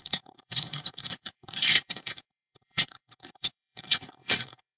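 Parts of a CF20 paintball magazine being handled and fitted together by hand: a run of small, irregular clicks, scrapes and rattles, the loudest about two seconds in.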